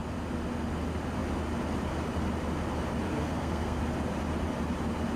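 Steady flight-deck noise of an airliner in flight: a constant rush of airflow and air conditioning with a low hum beneath.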